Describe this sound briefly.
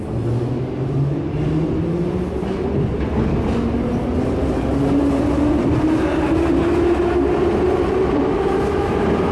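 Old metro train heard from inside the car as it accelerates.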